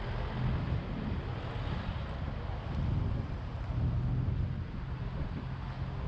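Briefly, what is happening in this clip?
Steady road traffic noise, vehicle engines running past, with wind noise on the microphone.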